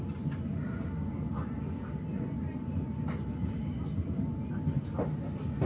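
Interior of an S-Bahn commuter train standing at a platform: a steady low hum from the train's onboard equipment, with a faint steady tone, scattered light clicks and knocks, and faint voices.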